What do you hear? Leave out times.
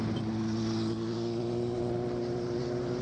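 Honda Shadow 750's V-twin engine running at a steady cruise, with wind rushing over the camera.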